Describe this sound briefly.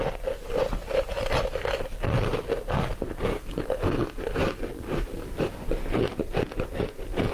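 Biting into and chewing frozen foam ice, close to a clip-on microphone: a dense run of crisp crunches and crackles.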